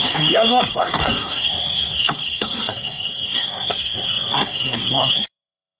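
Crickets chirping in steady, even pulses, with a few sharp clicks; the sound cuts off suddenly near the end.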